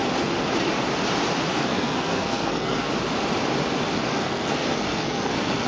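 Loud, steady machine noise of a no-twist wire coiler running, laying welding wire down into a carton.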